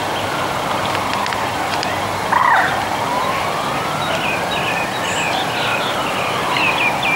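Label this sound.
siren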